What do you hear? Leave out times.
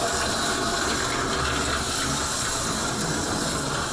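A new Cougar HO-scale slot car running laps on plastic track: a steady buzzing hiss from its small electric motor and pickup shoes that rises and falls as it circles, with a few sharp clicks. It runs smoothly straight out of the box.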